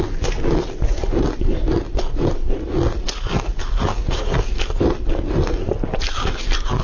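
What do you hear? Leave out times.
Close-miked crunching and crackling of crumbly frozen food being bitten and chewed: dense, crisp crunches that go on without a break.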